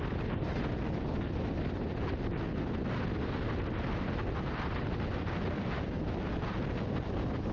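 Loud, steady wind buffeting the microphone of a moving motorcycle, a continuous rush heaviest in the low end with no let-up.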